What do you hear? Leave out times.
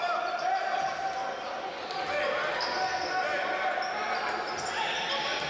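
A basketball game in a sports hall: the ball bouncing on the court, with players' and spectators' voices echoing around the hall.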